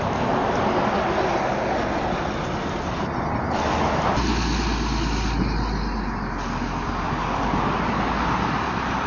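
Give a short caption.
Fire trucks driving by on a road: engines running over tyre and traffic noise.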